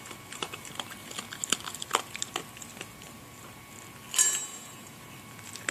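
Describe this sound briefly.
A puppy crunching dry dog kibble from a stainless steel bowl.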